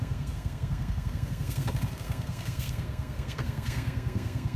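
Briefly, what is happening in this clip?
Vehicle engine idling, a steady low pulsing rumble.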